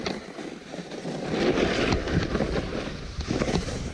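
Wind rumbling on a moving camera's microphone, heavier from about one and a half seconds in, with some scuffing and knocks as the camera moves over the snow.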